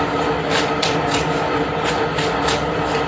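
Tarot cards being shuffled by hand: faint, irregular papery clicks and flutters, over a faint steady hum.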